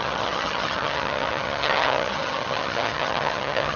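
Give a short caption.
Hydraulic excavator running and digging on the slope, its engine noise steady.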